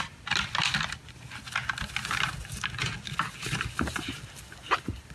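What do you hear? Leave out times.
Mule deer bucks' antlers clacking and rattling together as they push and twist with locked antlers.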